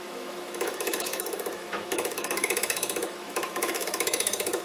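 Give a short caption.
Wood lathe running steadily.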